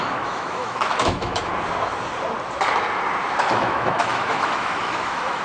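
Ice hockey skates scraping and carving on the rink ice as a player skates, with a few sharp clacks, the loudest about half a second in.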